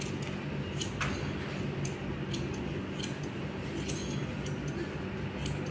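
Hair-cutting scissors snipping through locks of wet hair: about ten short, crisp snips at irregular intervals, over a steady low hum.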